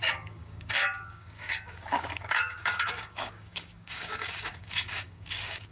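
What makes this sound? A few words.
sandpaper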